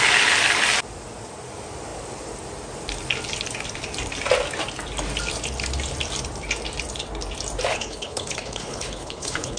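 Potato strips deep-frying in hot oil in an aluminium wok: a loud bubbling hiss that cuts off sharply about half a second in, then quieter sizzling with fine crackles as the fried potato is lifted out with a wire strainer, and a couple of knocks of the strainer against the wok.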